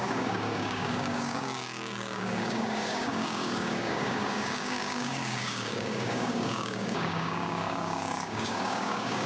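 A pack of hobby-class stock cars racing on a paved oval, several engines at full throttle, their pitch rising and falling as the cars sweep past. The sound dips briefly twice, about one and a half seconds in and again near the end.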